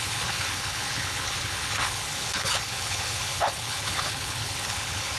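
Bean sprouts, carrot and minced pork sizzling steadily in a frying pan as a metal spatula stirs them, with a few sharp scrapes and clatters of the spatula against the pan midway.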